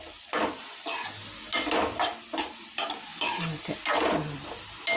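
Metal slotted spatula scraping and clattering against a kadai while stir-frying soya chunks with sliced onions, green chillies and curry leaves: about a dozen sharp strokes in an uneven rhythm, roughly two a second.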